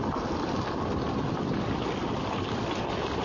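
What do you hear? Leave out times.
Steady outdoor background noise: an even low rush with faint scattered ticks and no clear single source.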